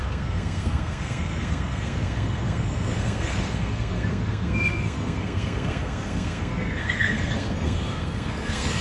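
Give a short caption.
Freight train of loaded double-deck car-carrier wagons rolling past: a steady low rumble of wheels on rail.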